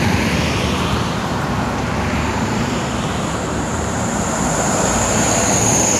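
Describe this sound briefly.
Road traffic passing along a highway: cars and motorcycles go by in a steady rumble and hiss that swells and fades with each passing vehicle.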